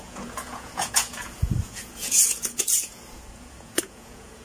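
Small clicks, taps and scrapes of a soldering iron and hand tools being handled over a TV circuit board. There is a short hissy scrape about two and a half seconds in and a single sharp click about four seconds in.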